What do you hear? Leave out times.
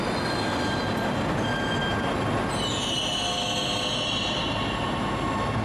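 Moscow Metro Ezh3 track-recording car running through a station.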